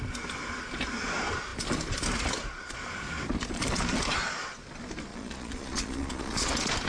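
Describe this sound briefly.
Propain Spindrift enduro mountain bike riding fast down a rough dirt trail: tyres rolling over roots and rocks with a constant rush, and the bike clattering and knocking on repeated hits.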